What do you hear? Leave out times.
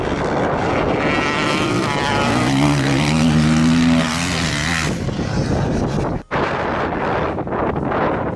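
Motocross dirt bike engines revving up and falling off as the bikes ride the track, over heavy wind noise on the microphone.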